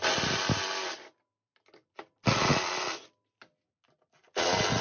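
Power driver running in three short bursts about two seconds apart, backing out the three T30 Torx bolts that hold a mower deck spindle cover.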